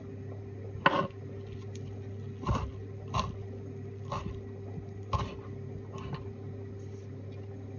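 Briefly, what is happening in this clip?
Kitchen knife chopping fresh parsley on a wooden cutting board.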